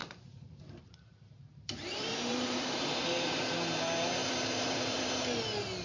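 A couple of light clicks, then a mixer grinder's universal motor is switched on about one and a half seconds in. It spins up quickly to a loud, steady high whine and runs freely, its jammed shaft loosened. Near the end it is switched off and winds down with a falling whine.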